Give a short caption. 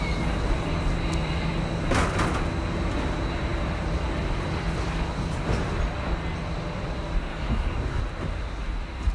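Factory machinery running steadily: a low rumble with a thin, high, constant hum on top.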